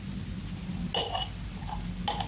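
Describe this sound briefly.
Clear slime pouring slowly from a bottle into a glass bowl of water, giving a handful of faint sticky clicks and small plops over a low steady hum.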